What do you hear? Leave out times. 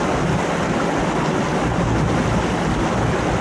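Creek water rushing over shallow rocky rapids in a steady noise.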